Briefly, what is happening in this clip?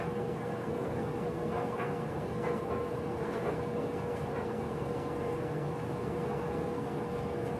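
A steady mechanical hum with a constant mid-pitched whine running underneath, and a few faint light clicks now and then.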